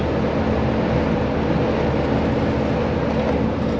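Steady road and engine noise inside a moving van's cabin: an even rumble with a faint, steady low hum.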